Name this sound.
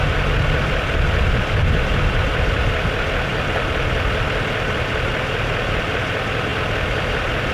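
road traffic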